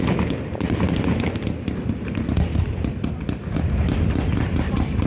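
Fireworks display going off in a rapid, continuous barrage of bangs and crackles.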